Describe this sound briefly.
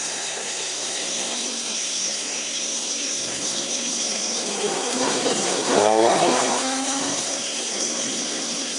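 Electric rotary car polisher running with a steady high whine, its foam pad buffing the paint of a car door; the whine wavers slightly in pitch.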